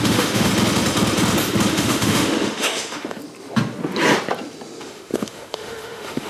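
Triumph Tiger T100's 500 cc parallel-twin engine, freshly rebuilt on top, running at fast revs for about three seconds, then dropping to a quieter idle with a ticky sound. The mechanic suspects a blow at the head gasket.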